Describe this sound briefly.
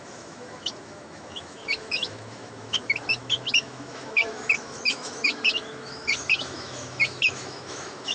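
Young chicks peeping.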